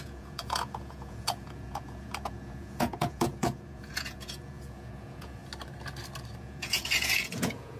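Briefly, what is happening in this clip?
Dishes and plastic containers being picked up and set down around a dish rack and sink: irregular clacks and knocks.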